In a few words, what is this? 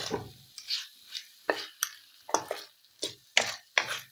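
stirring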